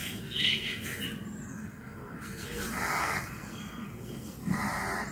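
Crows cawing faintly, two short calls about two and a half and four and a half seconds in, with a brief noise about half a second in.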